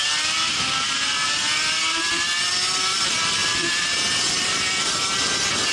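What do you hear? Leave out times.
Suter MMX-500 V4 two-stroke racing motorcycle engine, first heard onboard at speed, pulling hard with its pitch climbing under heavy wind rush.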